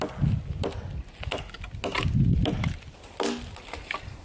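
A blade chopping into a dead tree trunk: about eight sharp, separate strikes at an uneven pace, a few with a brief ring. The log is being cut at its score mark to length for an A-frame shelter's main support beam.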